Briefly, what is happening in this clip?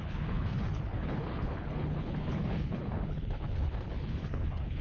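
Steady low rush of wind buffeting a GoPro action camera's microphone as a bicycle rides along city streets, with car traffic around.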